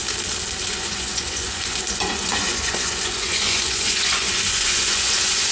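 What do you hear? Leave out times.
Beef steak searing in hot oil in a cast-iron skillet.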